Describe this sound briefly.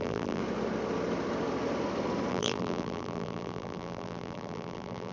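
Riding lawn mower engine.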